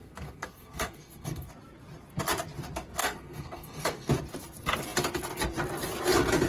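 A computer power supply being worked loose and pulled out of a steel PC case by hand: scattered metallic clicks and knocks with cable rustling, the sharpest two clicks about two and a half seconds in.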